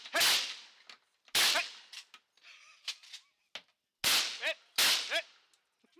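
Shotgun blasts at close range: about five shots in an uneven string, two close together at the start, one about one and a half seconds in, then two more about four and five seconds in, each trailing off in a short echo.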